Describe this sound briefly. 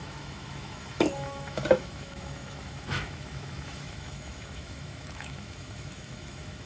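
Clay cooking pot being handled: the clay lid clinks as it is lifted off, thick coconut milk is poured in, and a spoon knocks against the clay pot a few times while stirring, over a steady low hum.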